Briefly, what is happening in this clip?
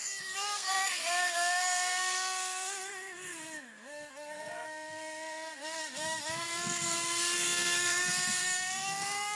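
RD Logic radio-controlled car's .21 two-stroke nitro engine: a high-pitched whine revving up and dropping back again and again as the car is driven, growing louder and fainter as it comes and goes.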